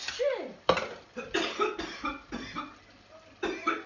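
Plastic spatula stirring and scraping chicken in curry sauce around a nonstick frying pan, with irregular knocks against the pan over a light sizzle.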